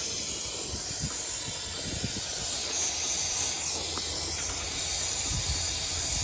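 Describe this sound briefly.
Brazing torch flame hissing steadily as it heats the copper tubes of a heat exchanger coil to braze up leaking holes, with a few dull low bumps.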